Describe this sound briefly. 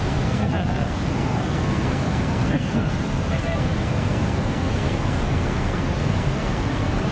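River water rushing over small cascades and around boulders in a narrow sandstone canyon, a steady, unbroken rush of white water.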